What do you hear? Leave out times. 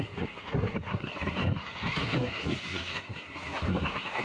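Passenger train wheels running over the rails at speed, a continuous rattle and clatter of rapid, uneven knocks, heard from an open carriage window.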